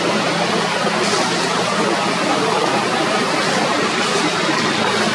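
Steady, even rushing hiss of background noise, with one sharp click shortly before the end.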